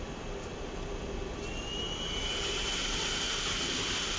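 A steady high-pitched whine with a hiss that sets in about one and a half seconds in and slowly grows louder.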